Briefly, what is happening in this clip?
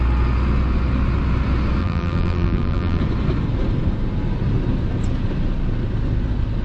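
Chenglong heavy truck's diesel engine running under way, heard from inside the cab.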